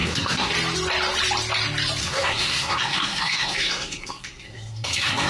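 Bath water splashing and running as a baby monkey is washed, the splashing easing off briefly about four seconds in before picking up again.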